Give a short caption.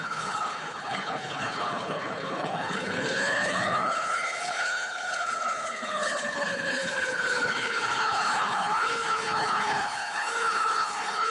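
Several fire truck sirens wailing over one another, their pitches rising and falling at different rates.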